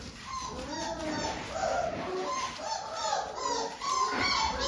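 Four-week-old yellow Labrador retriever puppy whining and whimpering in short, high, rising-and-falling cries, repeated many times and getting louder near the end.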